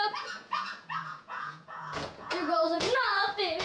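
A child's high-pitched wordless vocal sounds, short and broken, with a couple of sharp thumps about three seconds in and just before the end.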